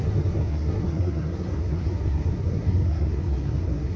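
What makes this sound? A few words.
bus engine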